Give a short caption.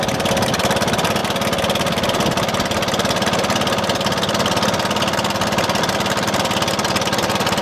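Engine of a small river boat running steadily underway, with a fast, even beat.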